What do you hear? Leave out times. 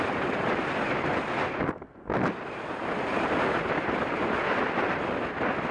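Steady, loud wind buffeting on the microphone of a camera carried on a mountain bike riding along a gravel road, mixed with the rumble of the ride.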